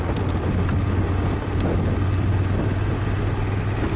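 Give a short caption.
2024 BMW F800 GS parallel-twin engine running at low revs as the bike rolls along at about 20 mph, with wind rushing over the microphone.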